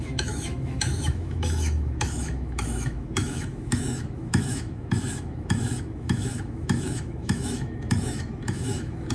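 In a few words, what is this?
sharpening stone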